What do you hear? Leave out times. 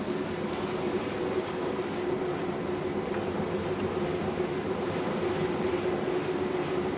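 Offset printing press running steadily: a continuous mechanical rumble with a constant hum.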